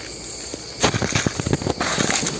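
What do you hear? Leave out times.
Crickets and other night insects chirring steadily.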